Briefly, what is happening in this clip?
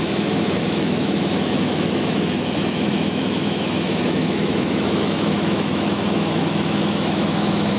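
Cabin noise of a Cessna 150 in cruise: the Continental O-200 four-cylinder engine and propeller drone steadily under a hiss of airflow.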